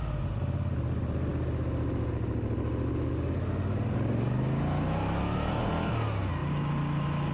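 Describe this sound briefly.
Moto Guzzi V7 III Racer's air-cooled transverse V-twin pulling the motorcycle uphill. The revs rise and fall several times as the throttle is opened and closed and the gears change.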